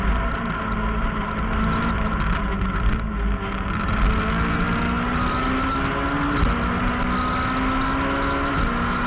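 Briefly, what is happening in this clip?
Rally car engine heard from inside the cabin, pulling hard under full throttle.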